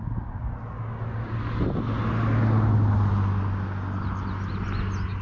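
International 4900's DT466E inline-six turbo diesel idling steadily, swelling louder about halfway through. Birds chirp faintly near the end.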